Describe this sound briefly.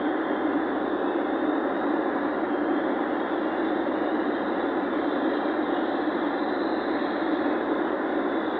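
Steady noise of a vehicle driving on the road, even throughout with no distinct events.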